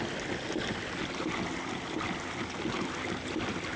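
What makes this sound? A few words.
kayak paddle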